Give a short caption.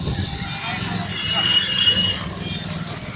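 Street ambience: indistinct voices of people talking, mixed with passing traffic.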